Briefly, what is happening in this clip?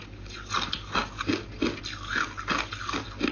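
Clear hard ice being bitten off the edge of a thin ice slab and chewed.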